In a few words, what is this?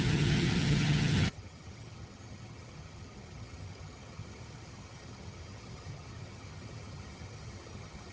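waterfall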